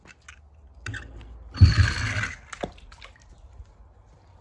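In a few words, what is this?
splash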